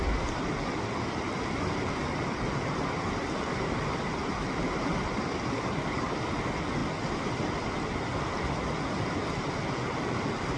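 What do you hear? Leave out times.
Shallow river running over a stony bed: a steady, even rush of water.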